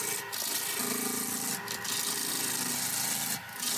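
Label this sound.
wood lathe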